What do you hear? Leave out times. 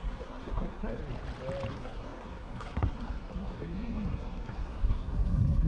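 Wind buffeting the microphone over choppy water lapping at a small boat's hull.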